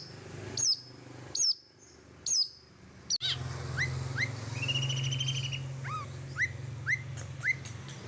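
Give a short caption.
Long-tailed shrike (cendet) calling as a lure for wild shrikes.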